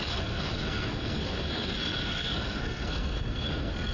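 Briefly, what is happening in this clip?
Large-scale radio-controlled Bell 206 JetRanger model helicopter lifting off and flying, its rotor and drive making a steady high whine over heavy wind buffeting on the microphone.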